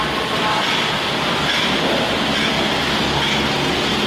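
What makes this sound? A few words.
exercise bike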